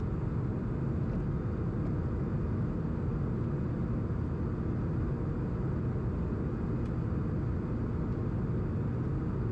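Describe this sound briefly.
Steady cabin noise inside an Airbus A320 in flight: engine and airflow noise coming through the fuselage, with a faint steady hum.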